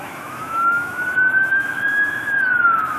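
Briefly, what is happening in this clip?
Emergency vehicle siren going through its modes.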